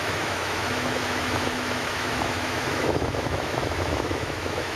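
Steady drone of a car ferry's engines and machinery with a low hum, heard from the deck as the ferry comes in to its berth. About three seconds in, wind buffets the microphone in a rougher rush for a second or so.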